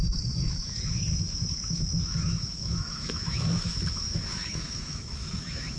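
Stray cats meowing now and then over a steady high-pitched insect drone, with a low rumble on the microphone that is loudest at the very start.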